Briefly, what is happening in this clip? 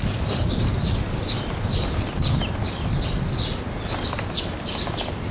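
Small birds chirping.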